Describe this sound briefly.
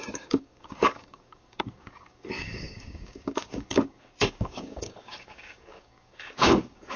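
Hard plastic card cases and holders clacking and knocking on a tabletop as they are handled and moved. The sound is a string of sharp clicks with a few louder knocks and short stretches of rustling between them.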